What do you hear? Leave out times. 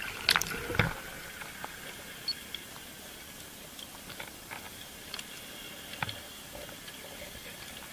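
Underwater sound picked up by a speargun-mounted camera: a steady wash of water noise.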